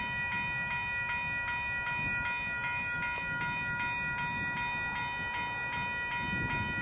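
Railway level crossing bell ringing with a steady, even stroke, about two and a half strikes a second, over a low rumble: the crossing signals are active for an approaching train.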